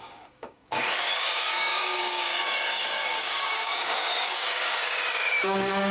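Compound mitre saw starting about half a second in and cutting through a pallet-wood board, its motor whine falling away as the blade winds down. Near the end an electric hand sander runs with a steady hum.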